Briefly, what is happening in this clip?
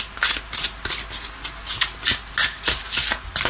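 A deck of oracle cards being shuffled by hand.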